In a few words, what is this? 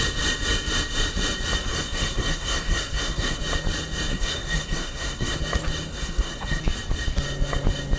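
soundtrack drone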